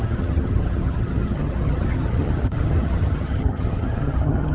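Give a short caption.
City street ambience.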